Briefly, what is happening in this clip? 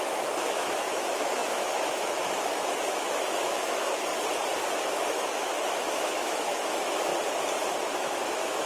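A shallow rocky river rushing over stones, a steady hiss of water.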